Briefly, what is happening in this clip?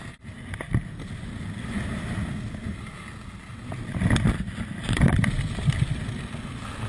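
Skis running and scraping over packed snow, with wind rushing over the microphone.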